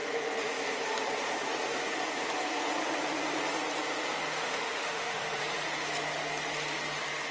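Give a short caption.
Model train running along its track.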